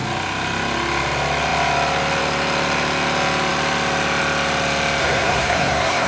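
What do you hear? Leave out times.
Wilesco D20 toy steam engine running on live steam.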